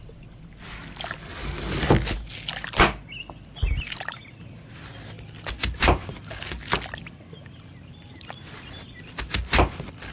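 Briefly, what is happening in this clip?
Water sloshing and splashing in several short bursts, with a few brief bird chirps in between.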